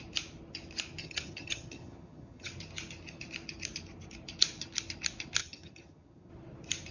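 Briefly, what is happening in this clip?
Hair-cutting scissors snipping close to the microphone in quick runs of crisp snips, broken by short pauses.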